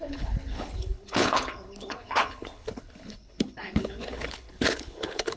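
A few sharp clicks and knocks over rumbling handling noise, with faint voices.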